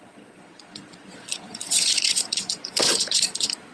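Beads of a chunky beaded statement necklace clicking and rattling against each other as it is gathered up, with one sharper knock about three seconds in.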